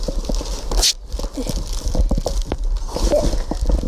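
Plastic bubble-wrap packing in a cardboard box being handled and pulled about: a run of crinkles and small clicks, with one loud, short rustling burst about a second in.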